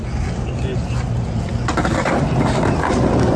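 Skateboard rolling on a concrete sidewalk: a steady low wheel rumble, with several sharp clacks of the board in the second half.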